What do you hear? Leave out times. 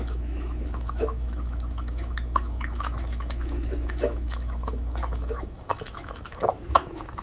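A small poodle eating from a bowl: faint, irregular crunching and chewing of kibble and chicken mixed with rice.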